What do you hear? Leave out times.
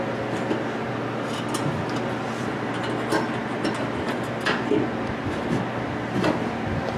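Light clicks and taps of an inline fuse holder and its wire leads being handled and fitted inside a microwave oven's sheet-metal cabinet: about half a dozen sharp clicks spread out.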